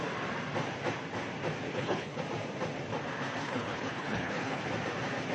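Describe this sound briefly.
Large crowd of school supporters chanting and cheering together in an indoor sports hall, a loud, continuous din with no single voice standing out.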